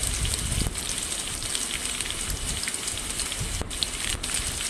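Chopped onion sizzling in hot soybean oil in a kadai: a steady crackling sizzle with a brief louder sputter about three and a half seconds in.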